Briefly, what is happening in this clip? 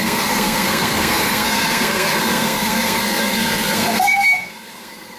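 Steam hissing steadily from a Hunslet Austerity 0-6-0 saddle-tank steam locomotive standing ready to depart, with steam blowing from around its cylinders.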